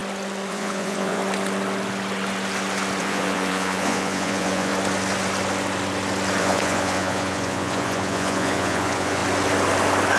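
Steady outdoor wash of wind and shoreline water with a constant low hum underneath, level throughout.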